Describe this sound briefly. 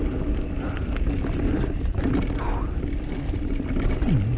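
Diamondback Mission 1 mountain bike descending dirt singletrack at speed: wind rushing over the camera microphone, tyres rolling on dirt, and the bike rattling with scattered knocks over bumps. A steady hum runs underneath.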